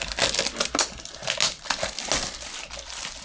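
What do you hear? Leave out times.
Trading card packaging being torn and crinkled by hand.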